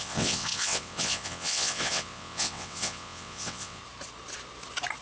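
Foil Pokémon card booster pack being torn open and its wrapper crinkled by hand: a run of short, sharp crackles, thick for the first two seconds, then sparser.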